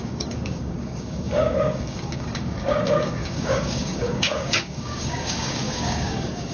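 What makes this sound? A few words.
dog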